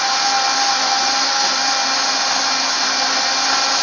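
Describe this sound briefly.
Old Walita Firenze 325 W blender running steadily at one speed, its motor whining over the churn of frozen acerola and water in the jar. Acerola seeds can be heard knocking in the jar, which the owner puts down to a blade that must be worn.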